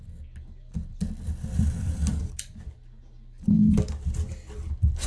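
A sealed cardboard box being cut and torn open by hand, with scraping and rustling of cardboard and packing, a sharp rip about two and a half seconds in, and a heavy knock of handling a little later.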